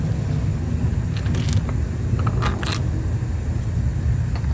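A handful of light, sharp metallic clicks as small stainless steel screws and washers are handled and fitted at a kayak's plastic seat track rail, over a steady low rumble.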